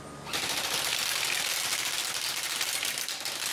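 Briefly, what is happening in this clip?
Two JG HK 416 airsoft electric rifles firing in full auto.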